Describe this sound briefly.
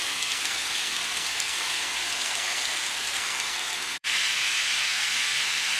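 N scale model Shinkansen trains (100 series and 300 series) running on the track.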